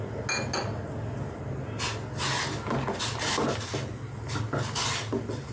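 A metal spoon clinks twice against a stainless steel pot, then scrapes around inside it in repeated strokes while stirring powder into hot water.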